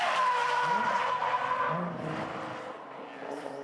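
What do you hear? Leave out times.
Nissan Silvia S15 drift car's 1000 PS RB26 straight-six revving hard, its pitch rising and falling quickly as the driver works the throttle through a drift, with tyres skidding and squealing.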